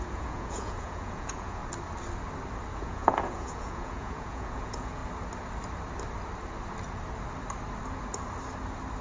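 A person eating with chopsticks: faint chewing clicks over a steady room hum, with one sharp click that rings briefly about three seconds in.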